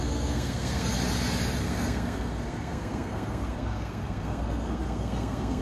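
Diesel passenger train running along the tracks below, a steady low rumble and engine hum heard from a height, with road traffic mixed in.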